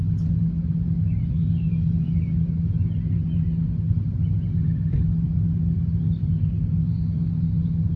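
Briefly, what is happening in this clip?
A steady low machine hum from an unseen motor or engine running, with small birds chirping faintly on and off.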